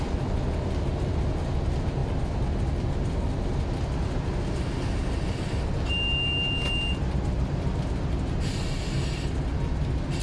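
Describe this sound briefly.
Cab of an M62 diesel locomotive running light at speed: its two-stroke V12 diesel engine runs steadily under the clatter of wheels on rail.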